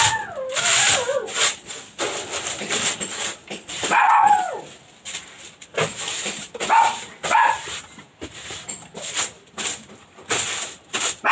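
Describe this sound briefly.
Short whining, yelping animal calls, about eight of them, bending in pitch, over a steady run of scraping and knocking clicks.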